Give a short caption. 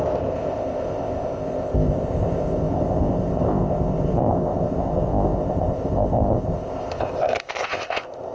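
Steady rushing noise of wind buffeting the microphone, with river water lapping at the rocky shore.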